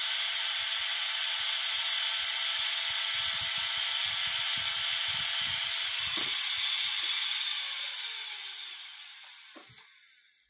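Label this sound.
dental drill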